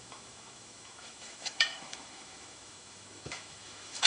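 A few light clinks and taps of a metal knife and spatula against a foil pie pan while a pie is cut. The loudest clink comes near the end, as the spatula is picked up.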